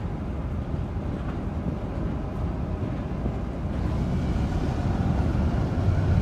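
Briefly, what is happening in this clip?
Class 08 diesel-electric shunter hauling a train.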